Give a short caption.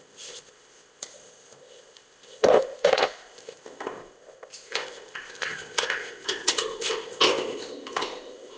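Metal parts of an Ingersoll Rand air compressor being unbolted and handled.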